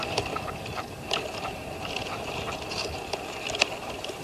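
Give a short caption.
Caged decoy red-legged partridge calling.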